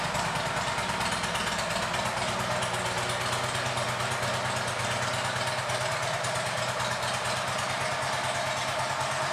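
2009 Harley-Davidson Ultra Classic's V-twin idling through its Vance & Hines exhaust, with a steady, even pulsing beat.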